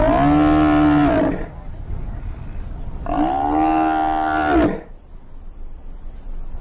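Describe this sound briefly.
Injured Cape buffalo cow bellowing in distress while a lioness holds it down: two long drawn-out calls.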